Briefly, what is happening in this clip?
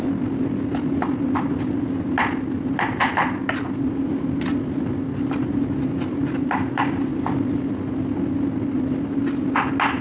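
Chef's knife cutting mushrooms and bell peppers on a wooden cutting board: the blade knocks on the board in irregular clusters of strokes, over a steady low hum.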